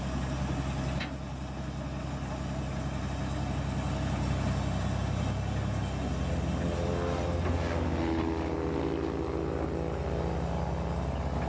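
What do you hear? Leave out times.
Engine of a tracked rice combine harvester running steadily as the machine crawls along.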